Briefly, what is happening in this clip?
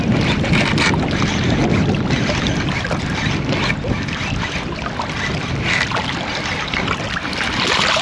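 Wind buffeting the microphone over small waves lapping against a rocky bank, a steady low rumble.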